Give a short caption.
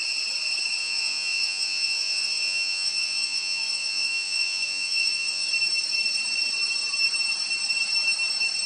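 Steady, high-pitched drone of a cicada chorus, several shrill pitches held together without a break.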